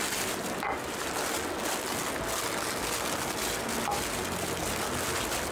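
Thin clear plastic wrapping crinkling and rustling as it is pulled off and crumpled by hand, with a couple of sharper crackles, about a second in and about four seconds in.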